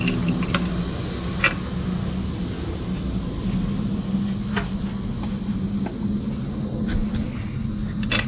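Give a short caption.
Irregular light metallic clinks and taps of a small socket and bolt against the engine's aluminium thermostat housing as the bolt is started by hand, over a steady low hum.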